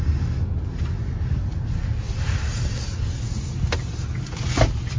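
Car cabin noise while driving: a steady low rumble of engine and tyres on the road, heard from inside the car. Two short clicks come about four and five seconds in.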